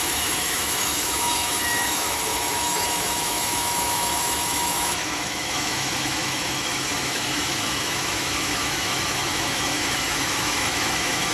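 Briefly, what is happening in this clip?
Homemade band sawmill running steadily.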